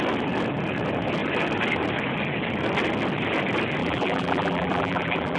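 Steady, loud travel noise from inside a moving vehicle, with wind buffeting the microphone.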